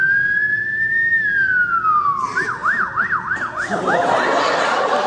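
Vocal imitation of an emergency siren, done into a microphone: one long wail that rises and then falls, switching about two and a half seconds in to a fast yelp that wobbles up and down about four times a second. A rough hissing layer joins the siren about four seconds in.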